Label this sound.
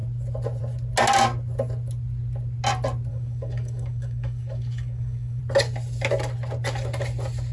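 aluminium foil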